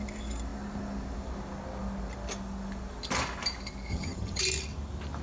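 Two short metallic clinks, about three seconds in and again about a second later, as a steel tool and workpiece knock against a lathe's four-jaw chuck, with fainter ticks between them over a low steady hum.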